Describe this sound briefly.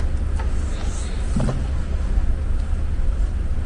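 Steady low rumble, with a few light clicks and knocks scattered through it.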